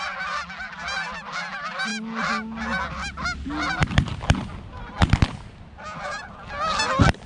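A flock of Canada geese honking overhead, many overlapping calls, then a volley of shotgun shots about halfway through, with one more near the end.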